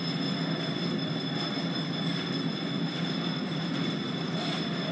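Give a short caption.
Belt-driven line-shaft machinery running: flat belts turning over pulleys and large spur gears meshing, a steady mechanical clatter and rumble with a thin, steady high whine.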